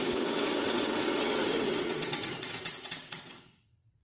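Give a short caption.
Electric mixer grinder motor running with its small steel jar, grinding blanched spinach and green chilli into a smooth paste.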